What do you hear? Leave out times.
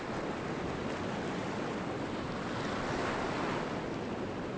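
Small ocean waves breaking and washing in among rocks onto a sand beach.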